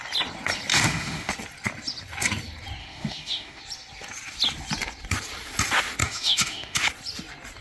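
Irregular clicks and knocks of stones being handled and set down by hand on gravelly ground, the sharpest about half a second in, with footsteps on gravel.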